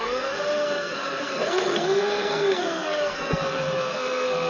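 Electric deep-drop fishing reel's motor whining as it winds in line with a shark hooked on. Its pitch climbs in the first half second and then holds steady, with a second wavering whine rising and falling about two seconds in.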